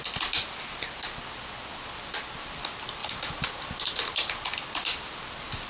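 Computer keyboard typing: irregular, fairly quiet keystroke clicks in short runs with pauses between them.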